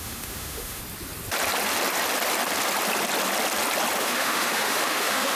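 A wood campfire crackling faintly, then a sudden switch to a forest creek rushing over stones: a loud, steady rush of water that cuts off abruptly at the end.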